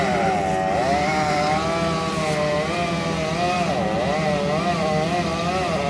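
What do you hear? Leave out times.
Chainsaw revving up and down over and over, its pitch wavering.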